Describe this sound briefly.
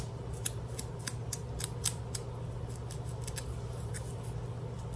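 Teeth of a small plastic comb scratching a dry, flaking scalp between braids: a rapid run of fine scrapes and clicks.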